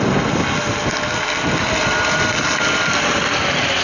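Steady outdoor noise, a hiss and rumble with a faint high whine running through it, swelling slightly toward the end.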